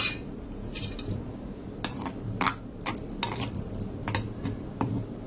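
Wooden pestle mashing and scraping soft boiled papaya against a ridged mashing bowl, in short irregular strokes about two a second; a metal spoon scrapes the bowl as well.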